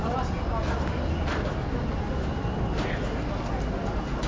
Helsinki, Finland - Central Rail Station - VR-